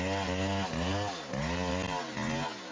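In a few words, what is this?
chainsaw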